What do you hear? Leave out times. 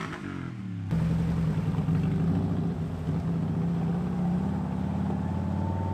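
VW Vanagon Syncro van driving, its engine running steadily under load and wavering in pitch as it speeds up and eases off. The sound changes abruptly a few times.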